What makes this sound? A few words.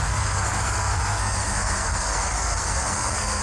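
insects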